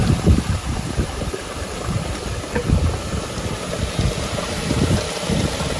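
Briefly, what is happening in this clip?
Steady hiss of steam rising from the burnt-out engine bay of a fire-gutted squarebody pickup, with wind gusting on the microphone.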